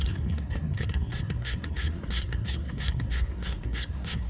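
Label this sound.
ratchet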